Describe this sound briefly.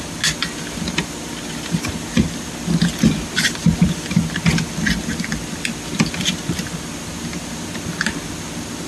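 Light, scattered plastic clicks and taps as a phone is fitted into a tripod's phone-holder clamp.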